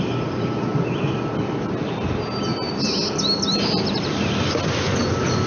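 Low outdoor background noise with small birds chirping, a cluster of short high calls and trills about two and a half to three and a half seconds in.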